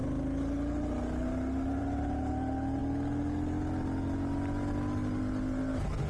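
A vehicle horn sounds briefly at the start. Then the Royal Enfield Shotgun 650's parallel-twin engine pulls up through the revs under acceleration, its note rising steadily for about six seconds, and drops to a lower note near the end.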